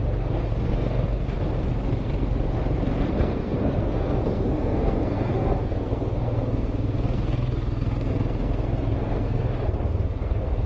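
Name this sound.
motorcycle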